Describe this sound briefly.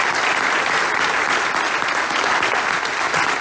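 Large audience applauding steadily, many hands clapping together in a long, unbroken ovation.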